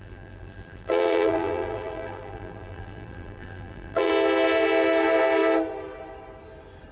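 A CSX GP38-3 diesel locomotive's multi-note air horn sounds a short blast about half a second in, then a longer blast of about a second and a half, each ringing on briefly afterwards. A steady low rumble lies underneath.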